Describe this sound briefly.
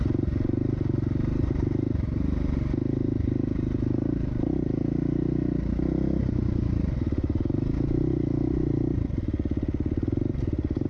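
Motorcycle engine running steadily while the bike is ridden, heard close up.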